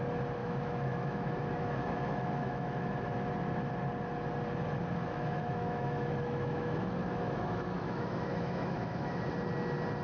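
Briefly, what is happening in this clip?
Mazak M5 CNC lathe running under power: a steady machine hum carrying several steady whining tones.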